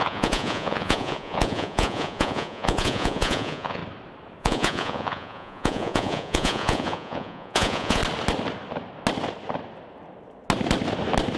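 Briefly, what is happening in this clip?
Firecracker mat going off: rapid strings of sharp bangs over a continuous crackle, coming in several volleys that each start with a burst of loud reports and thin out before the next.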